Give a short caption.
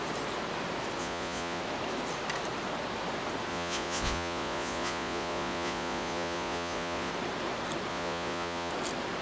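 Machete blade working a thin green bamboo stem, splitting and peeling off a strip: scattered small sharp cracks and scrapes, a few in quick clusters, over a steady hiss.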